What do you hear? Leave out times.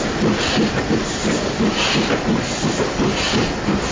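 BR Fairburn 2-6-4 tank steam locomotive and its carriages running, heard from a carriage window: a steady rumble and clatter of wheels on the rails.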